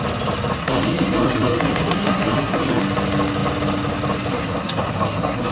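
Truck engine idling steadily, heard from inside the cab.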